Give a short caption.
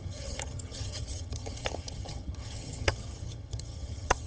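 Close-miked ASMR mouth sounds: irregular wet clicks and pops, scattered unevenly with short hissy stretches between them.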